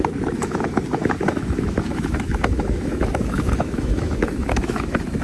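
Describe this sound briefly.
Nordic touring skate blades gliding and scraping over clear black lake ice, with the metal tips of ski poles clicking on the ice in an irregular run of sharp ticks.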